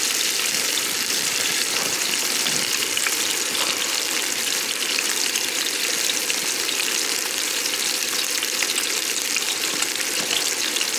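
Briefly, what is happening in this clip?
Wood fire crackling and hissing in a small folding fire pit: a steady hiss with many tiny scattered pops.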